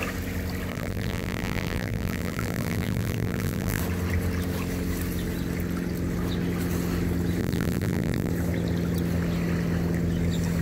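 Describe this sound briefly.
A dog wading through a shallow, trickling creek.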